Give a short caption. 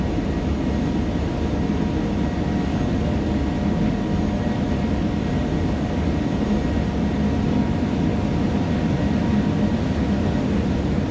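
Harbour ferry underway: a steady low engine drone with the rush of water and wind, and a faint constant hum running through it.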